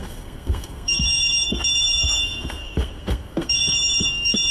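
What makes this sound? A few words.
telephone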